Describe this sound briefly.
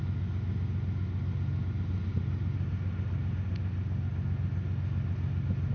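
Tracked infantry fighting vehicle's diesel engine idling with a steady low drone.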